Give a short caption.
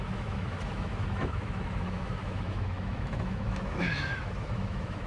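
Boat outboard motor running steadily, a low hum under wind and rushing water, with a few brief clicks.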